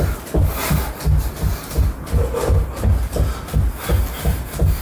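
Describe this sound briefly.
Feet in socks landing on a wooden floor during high knees on the spot.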